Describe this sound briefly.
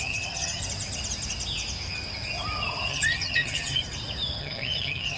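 Birds chirping and calling.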